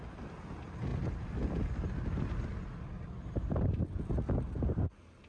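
Wind buffeting the microphone from a moving vehicle, a low rushing noise that builds and comes in gusts, then cuts off abruptly near the end.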